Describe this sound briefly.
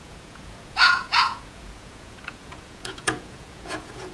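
Recorded dog barks played through the small speaker of a LEGO Mindstorms EV3 brick.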